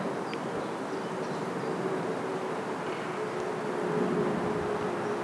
Soundscapes > Urban
Airplane above forest
Stereo recording of an airplane flying over a quiet forest ambience.
Peaceful, Bird, Wind, Field-recording, Day, Nature, Birds, Forest, Traffic, Birdsong, Park, Environment, Trees, Plane